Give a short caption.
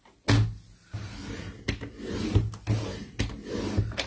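Stampin' Up paper trimmer scoring cardstock: a few clicks as the card and blade carriage are set.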